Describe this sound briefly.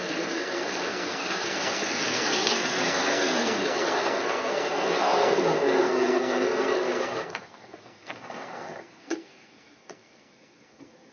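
Tri-ang OO-gauge model train running on the track, its electric motor whirring and its wheels rattling over the rails, rising and falling in pitch with speed.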